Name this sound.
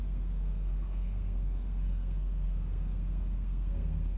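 car engine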